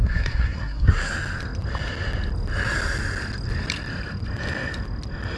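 Outdoor ambience: a steady high insect trill over low rumbling noise, with a soft hiss that swells and fades about once or twice a second.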